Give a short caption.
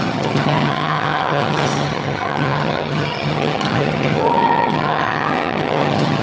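Many basketballs bouncing on a hardwood gym floor, with indistinct shouts and voices of players echoing in a large gymnasium.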